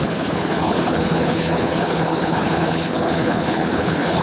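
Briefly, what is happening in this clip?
Cessna 172SP's four-cylinder Lycoming engine and propeller droning steadily in flight, heard from inside the cabin as a loud, even hum with a few held low tones over a hiss of rushing air.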